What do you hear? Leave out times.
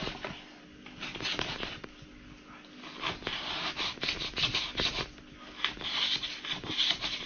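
Kitchen knife sawing through a slab of raw pork fat (salo) on a cutting board: irregular scraping strokes of the blade, with sharp knocks where it meets the board.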